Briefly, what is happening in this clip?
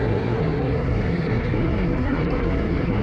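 Syma X5C quadcopter's brushed motors and propellers whining, picked up by its own onboard camera. The pitch wavers up and down as the throttle changes, over a steady rushing noise.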